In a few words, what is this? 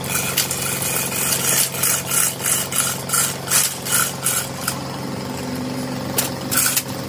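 hammer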